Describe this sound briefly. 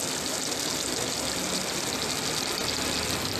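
Paneer curry simmering in the pan, a steady bubbling hiss.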